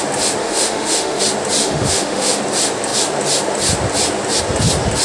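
Plastic trigger spray bottle squeezed rapidly, about three or four short sprays of water a second, misting a sponge cake layer to soak it. A few dull low bumps are heard around the middle and near the end.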